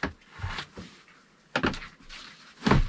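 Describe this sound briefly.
Wooden knocks and thuds from logs being handled and fitted into a bed frame.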